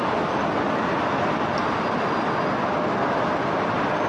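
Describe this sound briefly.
Distant city traffic heard from high above the streets: a steady, even wash of noise with no distinct events.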